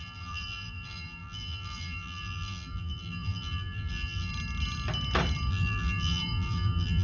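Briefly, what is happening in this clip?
Crystal wine glasses on a silver tray trembling and clinking together.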